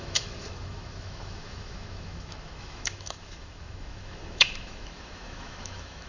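A person eating fish with his fingers, close to the microphone: quiet chewing with a few sharp mouth clicks, the loudest about four and a half seconds in, over a low steady hum.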